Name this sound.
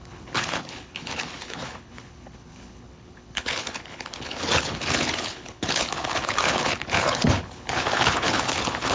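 plastic bag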